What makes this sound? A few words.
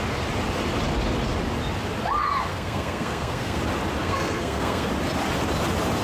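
ocean waves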